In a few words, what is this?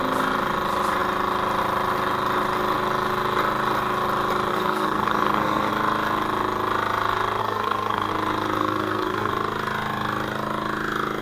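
milling machine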